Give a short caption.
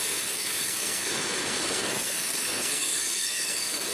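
Freight cars rolling past on the rails: a steady rumble and clatter of steel wheels.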